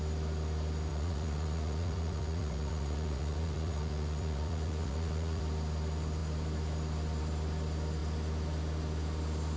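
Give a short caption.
Vans RV-7A's piston engine and propeller running steadily in flight, heard inside the cockpit as a constant low drone that holds the same pitch throughout.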